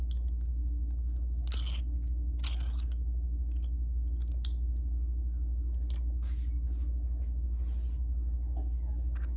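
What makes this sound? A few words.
LEGO bricks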